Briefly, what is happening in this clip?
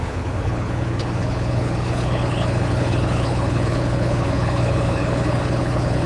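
Off-road recovery vehicle engines running steadily under load during a winch pull.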